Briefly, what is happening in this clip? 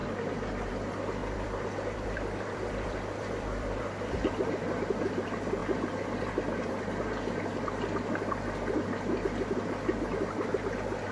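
Aquarium filtration and aeration bubbling and churning water, over a steady low hum.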